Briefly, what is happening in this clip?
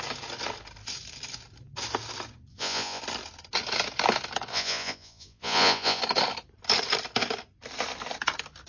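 Metal drinking straws clinking and rattling against one another as handfuls are pulled from plastic bins and bunched together: many quick metallic clinks in bursts with short pauses between.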